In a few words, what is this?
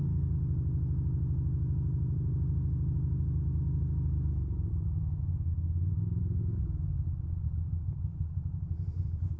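motorcycle engine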